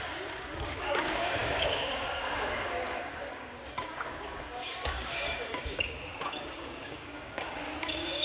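Badminton rally sounds on a wooden gym floor: rackets hitting shuttlecocks with short sharp clicks, sneakers squeaking on the boards now and then, and players' voices in the hall.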